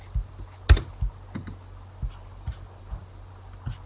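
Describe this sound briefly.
Typing on a computer keyboard in bursts.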